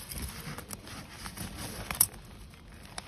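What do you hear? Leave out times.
Hands handling a measuring tape against a stroller's eco-leather and fabric seat: soft rustling and rubbing.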